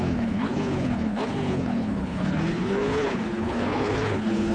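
Car engine revving, its pitch rising and falling several times, getting louder near the end.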